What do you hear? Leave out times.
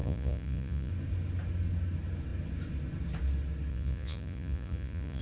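Train running on rails, heard from the driver's cab as it comes into a station: a steady low rumble with scattered clicks and knocks from the track.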